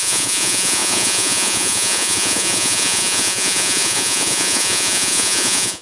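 Welding arc burning steadily as a bead is run, a hissing, sizzling noise that starts suddenly and cuts off abruptly about six seconds in.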